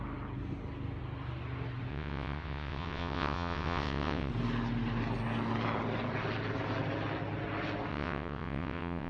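A steady engine drone that grows louder about three seconds in and eases slightly near the end.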